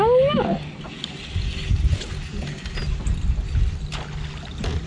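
Wind on the microphone and water slapping against the bass boat's hull, with a few faint scattered clicks. A person's voice gives a short rising-and-falling exclamation at the very start.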